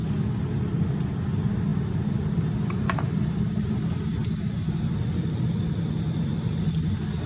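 Steady low background rumble, with a few faint light clicks near the start and about three seconds in.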